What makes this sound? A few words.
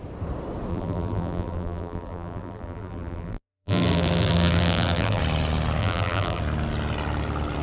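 airplane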